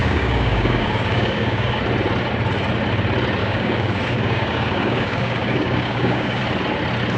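Electric fan motor running steadily, spinning a plastic tray fitted in place of its blade: an even whir with a low hum.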